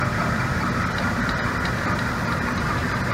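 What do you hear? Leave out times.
Stepper-motor drive of a DIY 5-axis CNC router's gantry running as it travels along the axis: a faint, steady mechanical hum.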